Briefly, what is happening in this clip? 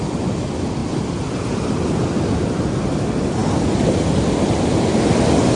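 Ocean surf.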